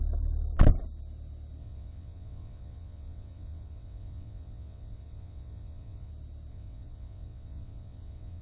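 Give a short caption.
Corvette engine idling, heard from inside the cabin as a steady low rumble.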